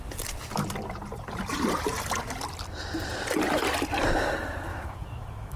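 Light splashing and sloshing of water at the edge of a pond, with one sharp knock about three seconds in.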